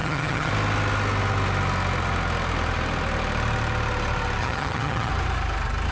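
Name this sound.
tractor engine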